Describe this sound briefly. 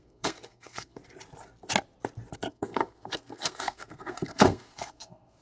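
Cardboard shipping box being handled and opened by hand: scattered knocks, taps and scrapes of cardboard on the table.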